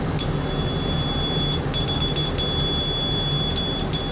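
RuoShui 33 multimeter's continuity buzzer giving a steady high-pitched beep, with a few sharp clicks and brief dropouts as the probe tips touch. The beep is quiet, about 56 dB at the sound meter, low for a continuity beeper.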